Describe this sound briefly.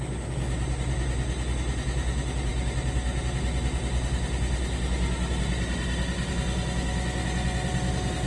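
DCM3 diamond-cut wheel lathe taking a coarse 0.1 mm cut across the face of an alloy wheel: a steady spindle hum under an even, consistent cutting sound. The evenness shows that the tool is in full contact across the whole face of the wheel.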